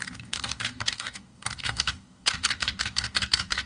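Fast typing on a Razer Huntsman Mini keyboard with red linear optical Gen 2 switches: a dense run of key strokes, broken by a short pause a little before the middle.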